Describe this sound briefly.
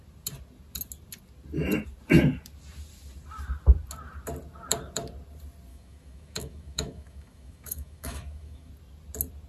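Female zebra finch pecking and husking seeds in a plastic cup feeder: a long run of small, irregular clicks.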